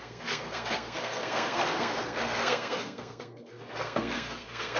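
Latex twisting balloons (260s) rubbing against each other and against hands as they are handled, a rough rustling with small creaks, dropping off briefly a little past halfway.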